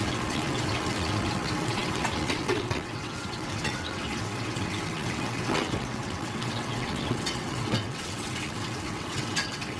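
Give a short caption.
A pot of water bubbling steadily on the stove, a continuous hiss with a low hum underneath and a few small clicks.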